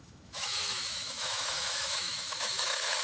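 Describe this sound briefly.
Battery-powered SeeSii 6-inch mini chainsaw running and cutting into a branch.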